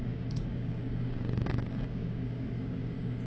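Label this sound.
computer mouse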